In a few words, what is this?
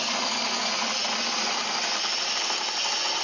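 chainsaw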